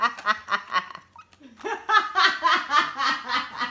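A woman laughing in quick, rhythmic bursts. After a lull of about a second comes a longer run of laughter.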